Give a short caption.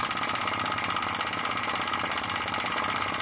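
Enjomor flame-licker (vacuum) engine running steadily: its steel piston in a brass cylinder draws in the burner flame on each stroke, making a fast, even mechanical clatter.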